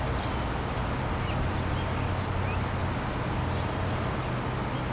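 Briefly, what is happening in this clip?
Steady outdoor background of a low hum and even noise, with a few faint short bird chirps scattered through it.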